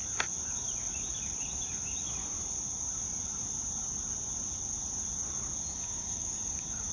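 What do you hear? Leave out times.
Steady, high-pitched chorus of insects, an unbroken drone with no pauses.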